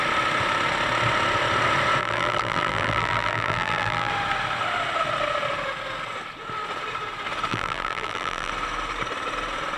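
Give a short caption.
Sodi kart's 390cc four-stroke engine racing, heard from on board: its note rises along the straights and falls into the corners over and over.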